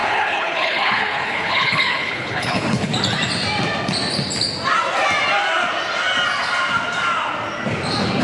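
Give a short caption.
Basketball game in play on a hardwood gym floor: the ball bouncing, over a steady hubbub of players' and spectators' voices in a large gym.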